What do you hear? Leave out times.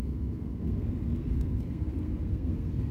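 Jet airliner cabin noise heard from inside: a loud, steady low rumble of engines and rolling wheels as the plane moves along the ground, with a faint steady whine.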